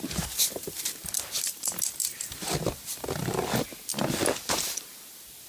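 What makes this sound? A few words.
footsteps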